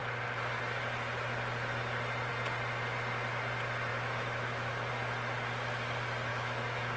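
Metal lathe running steadily, its spindle spinning a square workpiece in a four-jaw chuck: a constant low hum with an even whirring rush over it.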